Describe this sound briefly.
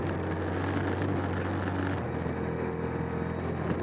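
Ford Fiesta R2T rally car's turbocharged three-cylinder engine heard from inside the cabin at full stage pace, its pitch climbing and stepping down again and again through gear changes. Underneath runs a steady rumble of tyres on gravel, broken by scattered sharp knocks.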